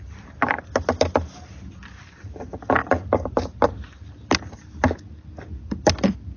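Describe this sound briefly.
Small plastic toy cat figurines tapped and walked along a weathered wooden board.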